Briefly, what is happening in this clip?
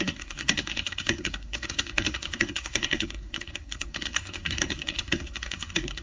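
Continuous fast typing on a KTEC Daisy 40% mechanical keyboard with stock, unlubed Kailh Pro Purple tactile switches, EnjoyPBT keycaps and an Acclive top-mount case with a 3 mm acrylic bottom: a dense run of key clicks broken by a few short pauses.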